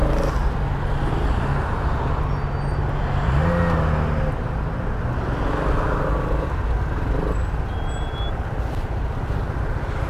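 Honda Forza 250 scooter's single-cylinder engine running at low speed while filtering between cars in slow, congested traffic, with the hum of surrounding vehicles. The engine pitch rises briefly about four seconds in.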